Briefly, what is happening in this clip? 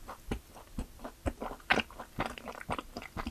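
A person biting into and chewing yakgwa cookies: many short, crisp crunches.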